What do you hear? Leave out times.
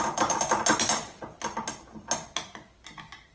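Long-handled metal spoon stirring herbs in liquid in a glass jar: rapid clinking and scraping of metal against glass, with a ringing note.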